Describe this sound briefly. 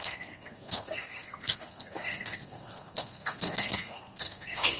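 Hand blade shears snipping through a sheep's wool fleece: crisp metal snips at an uneven pace.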